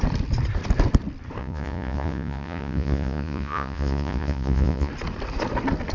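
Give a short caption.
Mountain bike descending a rough trail at speed: tyre rumble over the ground, with the bike rattling and many irregular sharp knocks and clatters.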